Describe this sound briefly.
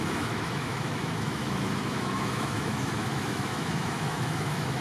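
Steady outdoor background noise, an even rushing hiss with no distinct events, and a few faint brief chirps.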